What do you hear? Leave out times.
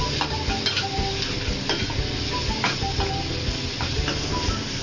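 Sliced onions and ginger-garlic paste sizzling in hot oil in a metal pan while a metal spoon stirs them. The spoon scrapes and clicks against the pan again and again over a steady frying hiss.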